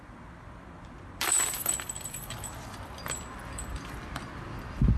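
A golf disc hits the chains of a portable disc golf basket about a second in, and the metal chains jangle and clink, ringing on for a couple of seconds. A lighter chain clink follows about two seconds later, and a low thump comes near the end.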